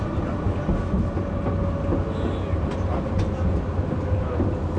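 Tram running along its tracks, heard from inside the car: a steady low rumble with a faint steady whine, and a few clicks from the wheels on the rails.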